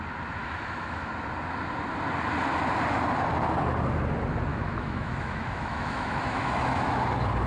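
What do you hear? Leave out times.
Classic cars and vans driving past one after another, engine and tyre noise swelling and fading with each of several pass-bys.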